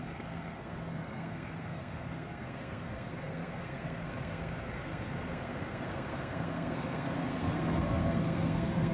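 Double-deck Intercity 2 train running into the station, a steady rumble with a low hum that grows louder as the control car approaches and passes. Faint steady high tones come in during the second half, and a single knock sounds about eight seconds in.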